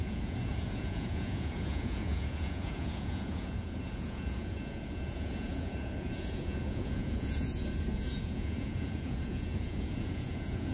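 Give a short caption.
Union Pacific double-stack intermodal train's well cars rolling past close by: a steady, loud rumble of wheels on rail, with a faint high wheel squeal held throughout and irregular clatter from the cars.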